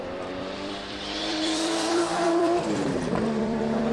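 The 1977 Porsche 935/2.0 'Baby' race car's 1.4-litre single-turbo flat-six drives past at an unhurried pace. Its engine note climbs slightly as it approaches, drops in pitch as the car goes by about three seconds in, then carries on steady as it moves away.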